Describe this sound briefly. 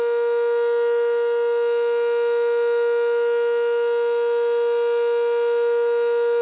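Sentry 10V electromechanical outdoor warning siren sounding the steady Alert signal.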